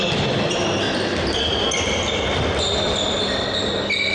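Several handballs bouncing on a sports hall floor as players move about, with short high squeaks of sports shoes on the court.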